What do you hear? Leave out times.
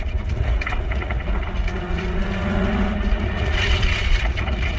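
Peugeot 106 1.6-litre rally car's four-cylinder engine heard from inside the cabin at stage pace, its pitch climbing and dropping with gear changes and braking, over loud road noise. A few sharp knocks come through along the way.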